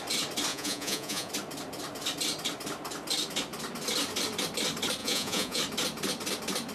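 Vacuum-tube CNC control cabinet of a Ward turret lathe clicking steadily, about six or seven clicks a second, as its clock pulses and steps the counters through the peg-board program in auto mode.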